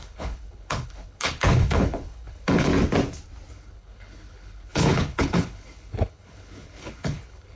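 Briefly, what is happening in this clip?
A large stuffed plush horse being torn apart by hand: several sharp bursts of fabric and seams ripping, mixed with thumps and rustling as the toy is pulled and handled.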